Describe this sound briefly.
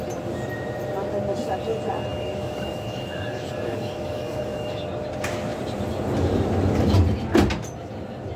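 Inside the front of a driverless VAL metro train on Turin's automatic metro line.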